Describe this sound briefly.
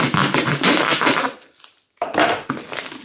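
A tightly wrapped parcel being cut open with a knife: its plastic and paper wrapping crinkles and tears in irregular bursts, stopping and starting as it is worked free.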